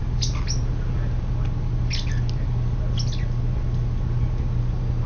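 Parrotlets giving short, high chirps, a handful of them spread through, the last near the end, over a low steady hum.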